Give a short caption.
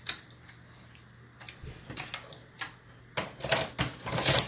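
Dillon RL550B progressive reloading press being worked through .223 rounds: metallic clinking of brass cases picked from a bin and set into the shell plate, with clacks of the press cycling.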